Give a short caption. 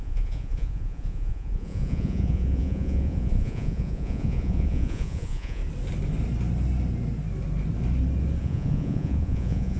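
VDL Pulsar Gemini double-decker bus heard from the upper deck: a loud, low diesel rumble whose pitch rises and falls as the bus drives, from an engine with a blown exhaust.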